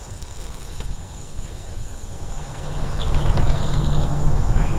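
Woodland ambience: a thin, steady high insect drone, with a short quick run of bird chirps about three and a half seconds in. A low steady tone comes in about halfway through.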